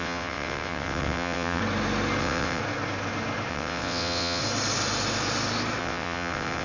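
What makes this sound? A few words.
truck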